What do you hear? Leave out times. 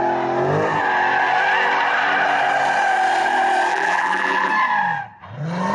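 2020 Dodge Challenger Scat Pack's 6.4-litre HEMI V8 held at high revs while the rear tyres squeal, spinning through donuts.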